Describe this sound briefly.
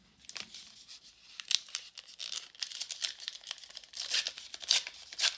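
Foil wrapper of a 1991 Upper Deck baseball card pack being torn open by hand, crinkling and ripping in quick irregular tears.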